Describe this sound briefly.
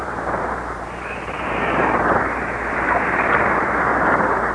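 Shortwave radio static from a Realistic DX-302 receiver: a muffled hiss that swells and fades, broken by crackling static crashes.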